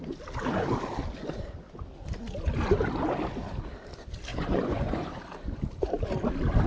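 Water splashing and gurgling around a stand-up paddleboard as it is paddled along a river, the sound swelling and fading irregularly, with a low wind rumble on the microphone.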